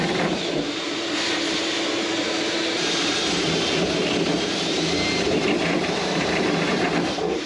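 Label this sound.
power drill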